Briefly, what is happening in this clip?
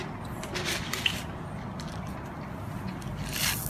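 Cats crunching dry kibble: scattered small clicks and crackles over a steady low background rumble.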